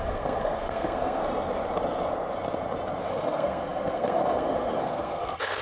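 Skateboard wheels rolling steadily over concrete, with a few light clicks along the way. Near the end a sudden loud burst of noise cuts in.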